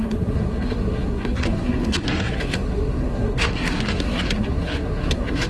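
Steady low hum inside a parked car's cabin, with scattered soft clicks and rustles in the middle stretch as a plastic fork and paper-lined takeout trays are handled.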